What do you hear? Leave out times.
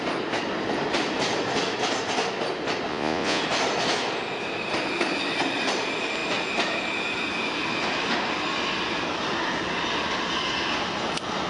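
R160A subway train pulling out of a station and running past. A high whine from the traction motors shifts pitch in steps as the train gains speed, over the rumble and rapid clatter of wheels on the rails.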